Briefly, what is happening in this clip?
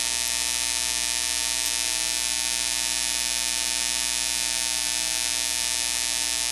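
Steady electrical hum with a high hiss, unchanging throughout; no other sound stands out.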